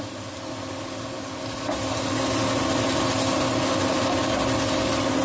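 Cassava getuk balls deep-frying in hot oil in a steel saucepan, the oil bubbling steadily over the hum of an induction cooker. A sharp clink of the spatula against the pot comes about one and a half seconds in, after which the sound grows a little louder.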